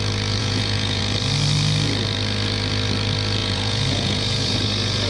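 Gas string trimmer engine running steadily as it cuts grass, rising briefly in pitch about one and a half seconds in.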